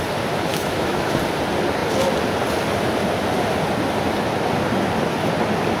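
Steady rushing of a forest creek, with a few faint crackles.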